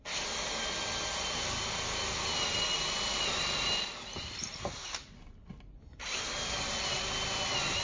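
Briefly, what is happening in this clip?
Einhell 18 V cordless brushless drill/driver boring holes into hard angico wood in drill mode.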